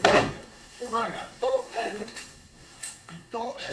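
A classroom chair knocks and scrapes once against the desk and floor about a quarter second in, as it is pulled out to sit down. Voices follow.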